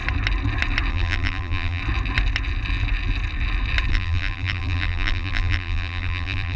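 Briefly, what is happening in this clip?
Wind buffeting and rumbling on a bike-mounted action camera's microphone as a track bike rides at race speed, steady throughout, with scattered sharp clicks.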